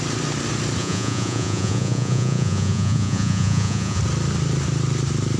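Motor vehicle engine in street traffic, a low hum that grows louder about one and a half seconds in and then holds steady, over a steady hiss of heavy rain on a wet road.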